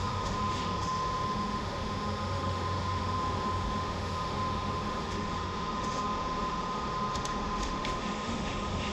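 Steady low hum with a constant thin high tone, and a few faint clicks and rattles of battery cable leads being handled and fitted at a distribution busbar, mostly in the last couple of seconds.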